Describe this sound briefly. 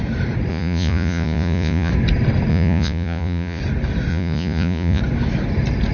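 Metal spoons clinking and scraping in stainless-steel soup bowls, a few short clicks, over a steady low rumble.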